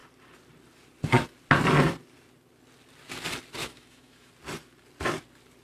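Knife cutting on a cutting board: about six irregular knocks and taps, with one longer stroke about one and a half seconds in.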